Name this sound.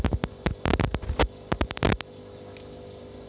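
knocks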